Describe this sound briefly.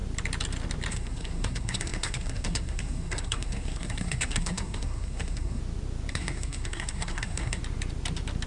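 Computer keyboard typing in irregular runs of keystrokes.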